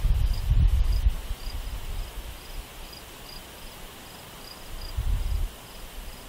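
A cricket chirping steadily, about three short high chirps a second, over uneven low rumbling that comes and goes.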